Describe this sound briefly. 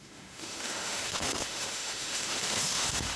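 Footsteps pushing through dense undergrowth.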